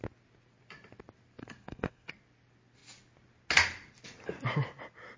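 Metal bottle cap of a glass beer bottle clicking and scraping against the steel barrels of a double-barreled shotgun as it is levered off. There is a sudden sharp sound about three and a half seconds in, followed by breathy noises.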